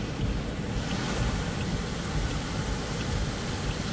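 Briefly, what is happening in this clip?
Heavy rain pounding on a car's roof and windshield, heard from inside the cabin.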